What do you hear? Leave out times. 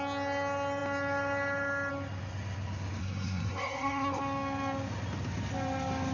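Norfolk Southern diesel freight locomotive's air horn sounding a series of blasts for the grade crossing.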